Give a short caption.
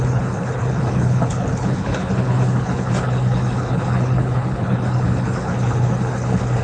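EZGO TXT 48-volt electric golf cart driving at a steady speed: a constant low hum from the electric drive, with road and wind noise over it.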